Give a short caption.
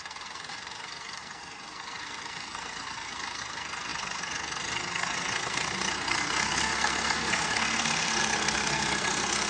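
Diesel farm tractor pulling a tine cultivator through hard, dry ground.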